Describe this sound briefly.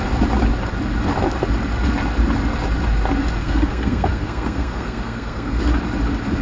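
Off-road vehicle engine running steadily at low speed with a low rumble, jostled along a rough dirt trail.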